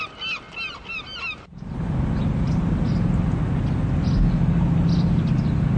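A flock of birds calling rapidly, about three calls a second, which stops abruptly about one and a half seconds in. A vintage car's engine then runs steadily as the car drives along a road.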